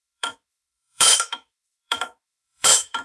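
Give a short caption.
Hammer blows on a steel flywheel puller fitted to the flywheel of a 1964 Johnson 3 hp outboard, each strike ringing with a metallic tone. The tapping is shock-loading the seized flywheel to break it free of the crankshaft. A few light knocks come first.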